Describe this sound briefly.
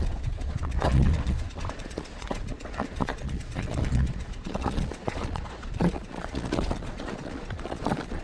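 Loaded bikepacking bike pushed up a rocky trail: irregular rattles and knocks from the bike and its bags, with footsteps on gravel and dirt.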